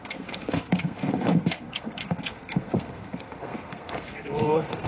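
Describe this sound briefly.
Indistinct voices with scattered sharp knocks and clatter, from gear being handled around canoes beached on a shingle shore.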